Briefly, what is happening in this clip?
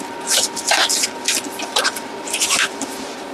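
Hands handling a small cardboard box: a few short, scattered rustles and scrapes.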